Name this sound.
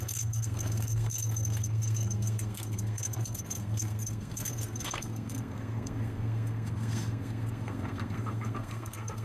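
rummaging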